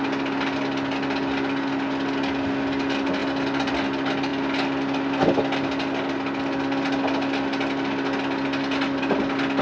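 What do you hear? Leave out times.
Sawmill band saw machinery running with a steady electric hum and whine.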